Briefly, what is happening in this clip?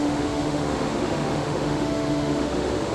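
Steady hum of an air-conditioning and ventilation system.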